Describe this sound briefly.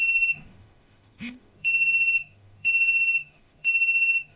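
Access control system's piezo buzzer beeping after power is applied.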